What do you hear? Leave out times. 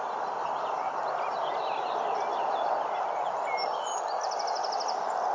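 Small songbirds chirping and singing, with short rapid trills every so often, over a steady rushing background noise.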